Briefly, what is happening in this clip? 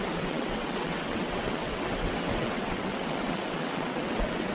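Creek water rushing steadily over riffles and small rapids.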